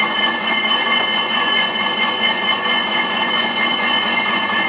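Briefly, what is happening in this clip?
Stationary exercise bike's flywheel whirring steadily under continuous pedalling, growing gradually louder.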